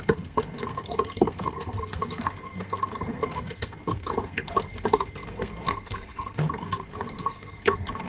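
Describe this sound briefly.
Metal spoon stirring thick blended fruit juice in a mesh strainer: pulpy liquid sloshing and dripping through, with many small irregular clicks of the spoon, over a faint steady hum.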